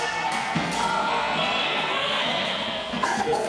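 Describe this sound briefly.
A soccer ball being kicked and bouncing on a gym's hardwood floor, with repeated thuds ringing in the large hall, over the steady chatter and calls of children and spectators.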